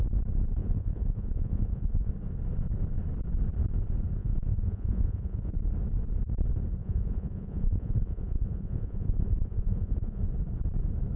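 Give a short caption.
Heavy big-wave surf breaking and rolling ashore: a loud, continuous low rumble with no separate crashes standing out.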